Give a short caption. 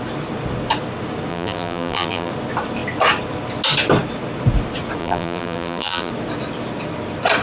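Handheld plastic test meters being handled on the bench.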